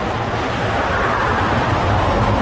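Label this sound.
ambient noise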